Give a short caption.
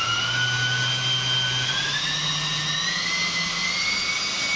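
Counter-rotating dual-propeller 3D-printed 100 mm electric ducted fan, driven by two DYS 1700 KV brushless motors on a 3S battery, spooling up from rest.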